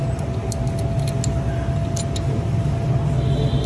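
A few light metallic clicks and ticks as a small bolt and spring hook of a motorcycle centre stand are handled and fitted by fingers, most of them in the first half. A steady low hum runs underneath.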